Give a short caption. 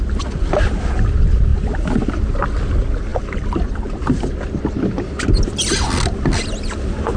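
Small waves lapping against a jet ski's hull, with scattered light knocks and creaks from the craft and fishing gear.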